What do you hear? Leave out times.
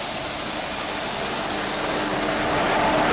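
Indian Railways passenger train hauled by a WAP-4 electric locomotive passing close by at slow speed as it brakes to a halt at a signal.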